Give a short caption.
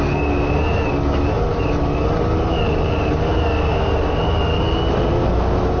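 Side-by-side UTV engine running while driving.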